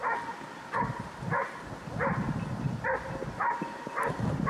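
Hunting dog barking over and over at a steady pace, about eight barks, while chasing a wild boar.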